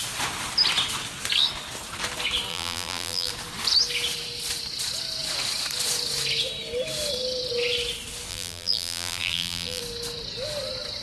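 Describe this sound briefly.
Songbirds chirping in quick, repeated short calls, over the rustle and crinkle of a plastic tarp being unfolded and shaken out and dry leaves crunching underfoot.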